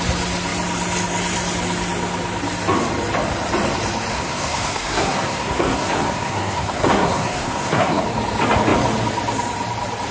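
Machinery running steadily: a loud, even hiss with a constant high whine and a low hum that drops out about two and a half seconds in.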